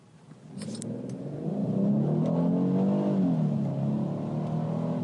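Porsche Cayenne engine accelerating, heard from inside the cabin: it starts about a second in, its pitch climbs as the revs rise, then falls back and holds steady.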